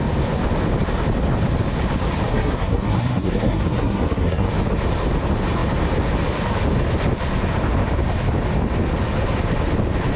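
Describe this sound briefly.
Steady, loud rush of wind across the microphone held at the open door of a moving train, mixed with the train's running noise on the track.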